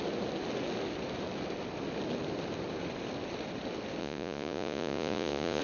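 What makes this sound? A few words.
wind noise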